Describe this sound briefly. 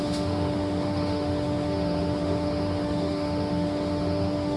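ShopBot CNC router spindle running: a steady whine with a fainter overtone over a rushing machine noise, with a few faint ticks.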